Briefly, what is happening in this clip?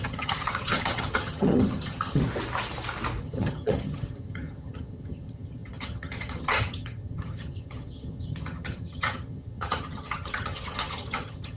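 Plastic wrapping crinkling and being pulled off a bottle by hand, with irregular small clicks and rustles and a few sharper knocks.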